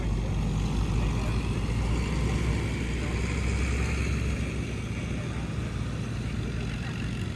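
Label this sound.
truck engine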